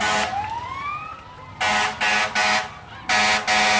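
Fire engine air horn sounding repeated short blasts, in bursts of two and three, about eight in all. A siren's fainter rising wail is heard under the first blasts.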